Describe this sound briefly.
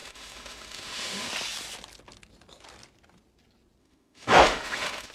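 Paper airsickness bag crinkling as it is handled and twisted shut.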